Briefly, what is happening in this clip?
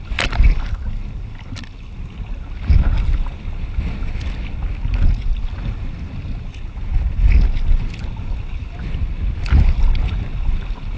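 Wind rumbling on the microphone of a sea kayak surfing downwind through choppy waves.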